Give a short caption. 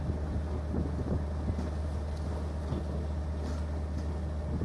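Steady low drone of a ship's machinery.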